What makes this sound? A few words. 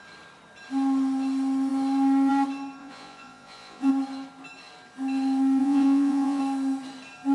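steam whistle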